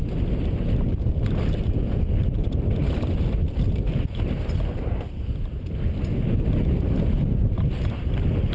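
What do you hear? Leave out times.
Wind rushing over a helmet-mounted GoPro's microphone as a Rocky Mountain downhill mountain bike rides fast down a dirt and gravel trail. The tyres rumble and the bike rattles and clatters over bumps throughout.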